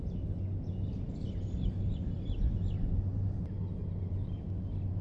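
Birds chirping in short, repeated high calls over a steady low hum and rumble.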